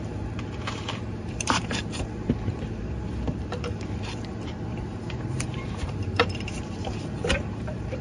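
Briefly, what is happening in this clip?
Scattered metallic clicks and scrapes of a ratchet handle and shallow socket being worked on a car's crankshaft pulley bolt, over a steady low hum.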